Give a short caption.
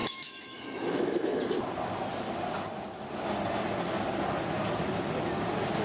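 Historic electric streetcar running along street rails, a steady rumble and rattle of steel wheels on track.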